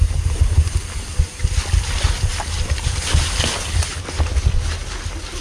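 Wind buffeting the microphone of a camera riding on a mountain bike down a rough trail, with scattered sharp knocks and rattles from the bike over the ground.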